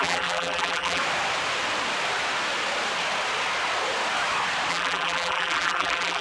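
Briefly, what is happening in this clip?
BLK3 rocket engine firing on a tethered hold-down test.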